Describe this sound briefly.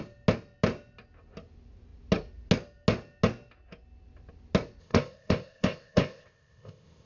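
Hammer driving a steel punch to knock a bearing out of a Hustler Raptor SDX mower deck spindle.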